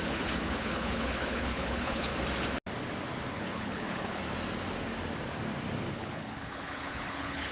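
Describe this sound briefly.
Road traffic on a city street: a steady rumble of car engines and tyres.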